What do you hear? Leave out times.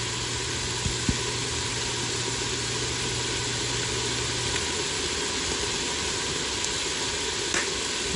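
Sliced onions and carrots sizzling steadily as they sauté in a stainless steel stock pot, with a few sharp clicks.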